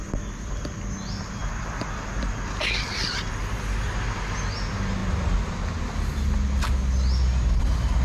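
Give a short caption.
A motor vehicle passing on the road.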